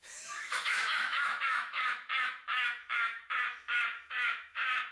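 A man laughing loudly and hard in a long run of rhythmic, high-pitched bursts, about three a second, beginning about a quarter second in.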